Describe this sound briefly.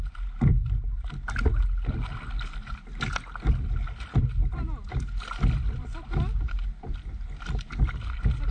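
Water splashing and lapping against the nose of a stand-up paddleboard as it moves through choppy lake water, with many small splashes over a heavy low rumble.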